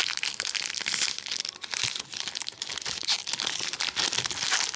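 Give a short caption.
Foil wrapper of a hockey card pack being torn open and crinkled by hand: a dense run of crackles and rips, loudest in a few sharp crackles spread through it.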